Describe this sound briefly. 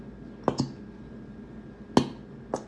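Plastic glitter glue bottle squeezed and flexed by hand to force out the last of the glue, giving irregular sharp clicks and crackles, often two or three in quick succession.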